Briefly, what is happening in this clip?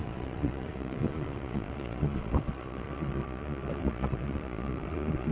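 Motorbike engine running steadily while riding.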